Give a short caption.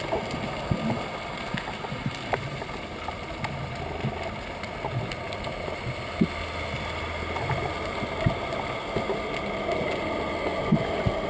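Underwater ambience picked up by a camera held underwater.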